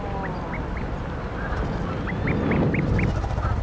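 An Atlantic puffin chick peeping in its burrow: a series of short, thin, rising peeps, a few faint ones at first, then a quicker run of five louder peeps in the second half.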